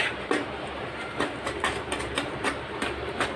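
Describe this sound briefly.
Wire whisk stirring dry gram flour and rice flour in a plastic bowl.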